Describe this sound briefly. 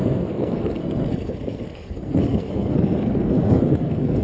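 Mountain bike descending a dirt jump trail: a rough rumble of wind on the helmet-mounted camera's microphone mixed with tyre and bike rattle.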